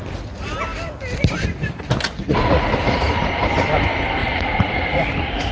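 A single sharp thud of a football being struck about a second in, then a couple of lighter knocks. From just before the halfway point a passing train sets in: steady running noise with a thin, high, drawn-out whine.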